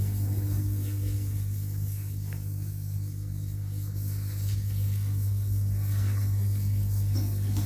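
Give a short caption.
A steady, low electrical hum, like an electric motor or appliance running, holding one even pitch throughout.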